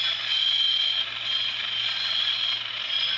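A Graham Farish N gauge Class 37 model locomotive running past with its DCC sound decoder playing the diesel engine sound through a tiny onboard speaker, mixed with the whir and clatter of the model's motor, gears and wheels on the track. The sound is thin and high-pitched, and it swells and dips a little as the locomotive passes.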